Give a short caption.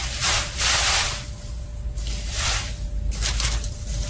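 Cut white paper streamers on a sinjangdae bamboo spirit pole rustling and crinkling as they are fluffed and untangled by hand and the pole is turned, in irregular bursts.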